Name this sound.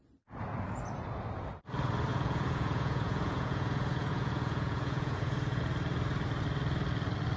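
engine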